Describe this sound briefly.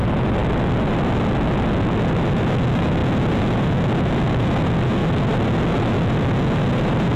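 Helicopter engine and main rotor running in level flight, heard from inside the cabin: a loud, steady drone with a low hum running through it.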